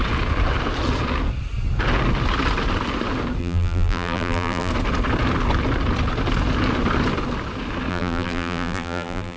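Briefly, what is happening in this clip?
Mountain bike tyres rumbling and crunching over loose slate gravel at speed, with heavy wind buffeting on the microphone. The noise is dense and continuous, easing briefly a few times.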